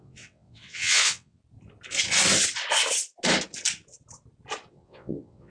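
A sheet of watercolour paper being picked up and moved over matboard by hand: a few soft rustling swishes, then a sharp tap about three and a half seconds in, followed by several lighter ticks.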